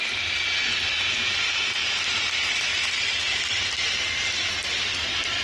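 Steady crowd noise in a baseball stadium: an even, continuous wash of cheering voices with no single shout or clap standing out.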